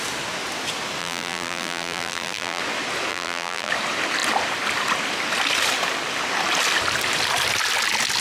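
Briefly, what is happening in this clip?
Shallow stream water running.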